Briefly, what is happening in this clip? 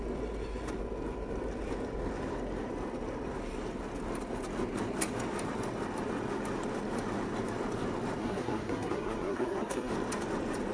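The electric drivetrain of an HG P802 8x8 RC truck (550 brushed motor and geared axles) whirring under load as it crawls up a rock slab.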